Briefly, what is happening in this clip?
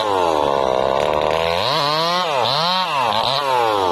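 Maestro petrol chainsaw cutting through a felled sengon log, its engine pitch rising and falling over and over as the chain bites and frees in the wood.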